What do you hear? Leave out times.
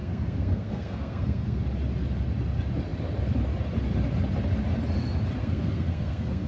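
Freight train cars rolling past at close range: a steady, heavy rumble of steel wheels on the rails, with a few sharp clicks here and there.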